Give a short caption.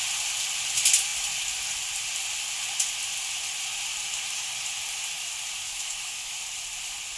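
Heavy downpour of rain and hail, a dense loud hiss and rattle of stones and drops hitting the ground.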